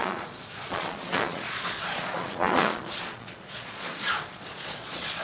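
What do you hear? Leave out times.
Sheet-metal workshop sounds.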